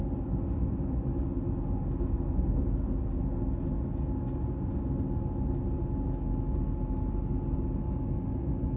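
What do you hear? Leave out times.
Electric passenger train running along the line: a steady low rumble of wheels on rail with a steady hum over it and faint light clicks.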